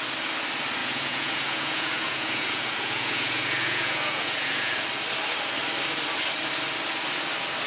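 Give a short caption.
Steady street noise of passing vehicle traffic, with indistinct voices now and then.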